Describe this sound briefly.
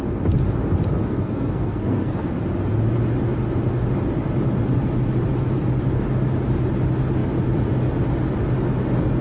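A car driving at freeway speed: steady road and tyre noise.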